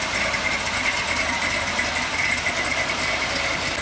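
Ford Ranger pickup's engine running steadily as the truck rolls slowly.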